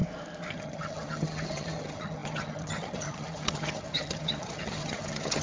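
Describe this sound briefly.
Bear hounds barking faintly as they work a track, with short rustles and clicks in dry leaves and gravel.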